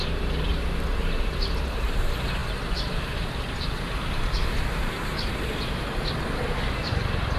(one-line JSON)
{"title": "大武漁港環港路, Dawu Township - Beside the fishing port", "date": "2018-03-23 13:27:00", "description": "Beside the fishing port, birds sound, Traffic sound\nBinaural recordings, Sony PCM D100+ Soundman OKM II", "latitude": "22.34", "longitude": "120.89", "altitude": "6", "timezone": "Asia/Taipei"}